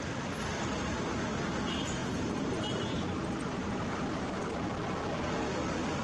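Twin-turboprop ATR airliner's engines and propellers running at takeoff power during its takeoff roll, a loud steady rush that grows a little louder about a second in.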